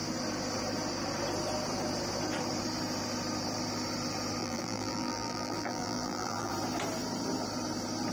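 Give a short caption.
JCB 3DX backhoe loader's diesel engine running under load as its hydraulic backhoe bucket digs into dry, clumpy soil, with a steady high whine over it. Sharp knocks and clanks from the bucket and its linkage come now and then.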